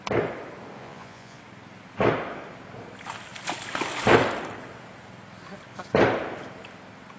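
Water splashing in four sudden bouts, each quick to fade; the third is a quick run of several splashes.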